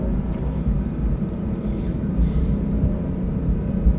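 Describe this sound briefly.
Porsche 911 GT3 RS's naturally aspirated flat-six on a hard track lap, revving high through the gears and dropping back under braking.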